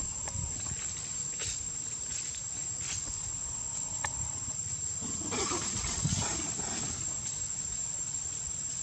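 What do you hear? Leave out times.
Steady high-pitched drone of insects over a low rumble.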